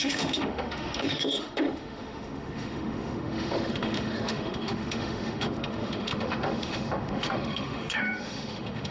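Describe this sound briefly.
Steel tie-down chains being handled, rattling and clanking against the steel trailer rail and frame in repeated bursts.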